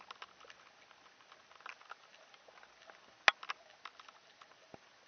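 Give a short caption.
Underwater crackling and clicking: scattered soft ticks in irregular clusters.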